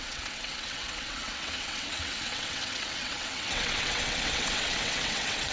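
Raw bacon strips sizzling in a stainless steel frying pan on a two-burner propane camp stove, a steady hiss that gets louder about three and a half seconds in.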